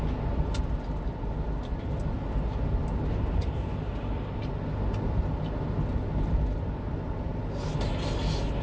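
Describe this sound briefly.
Steady low rumble of engine and road noise inside a small truck's cab cruising at highway speed.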